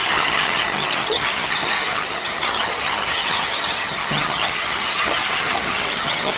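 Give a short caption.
Radio-controlled 4WD off-road buggies racing on a dirt track: a steady mix of high motor whine and tyre and dirt noise, with occasional short clicks.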